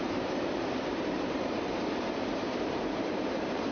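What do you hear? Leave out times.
A DB Class 241 diesel locomotive's engine fades as it moves away down the track.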